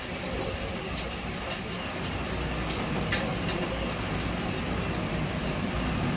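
Steady rain falling, with many separate drop ticks close by.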